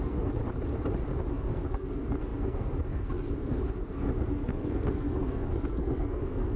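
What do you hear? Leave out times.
Wind buffeting the microphone of a camera riding on a racing bicycle at race speed: a loud, steady low-pitched rush with no breaks.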